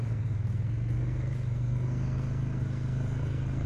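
Polaris 570 ATV's single-cylinder engine running at a steady cruise along a dirt trail, its pitch rising slightly in the first second and then holding even.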